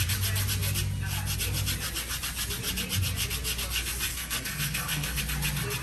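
Quick, rhythmic rubbing strokes, several a second, as gloved hands work scrub over a leg and foot during a pedicure massage. A low, steady hum runs underneath.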